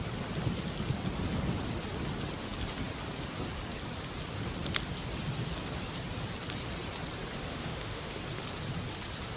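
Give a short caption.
Steady rain with rolling thunder.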